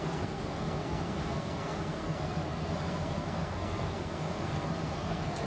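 Steady low hum and rumble inside a car's cabin, the car stopped with its engine idling.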